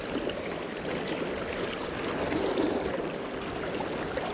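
Fast river current rushing and splashing close by: a steady, even water noise.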